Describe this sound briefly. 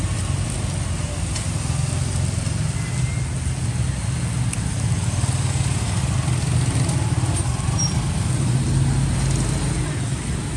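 Steady low rumble of background road traffic, with a few faint light clicks.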